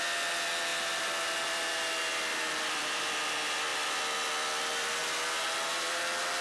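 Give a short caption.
Racing motorcycle engine running at high revs, heard from on board the bike with wind rush.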